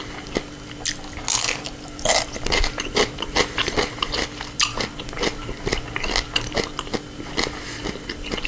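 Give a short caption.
Close-miked chewing of crunchy pickled vegetables, with many irregular crisp crunches and wet mouth clicks.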